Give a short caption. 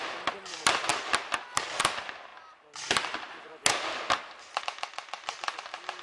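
Reenactment gunfire with blanks.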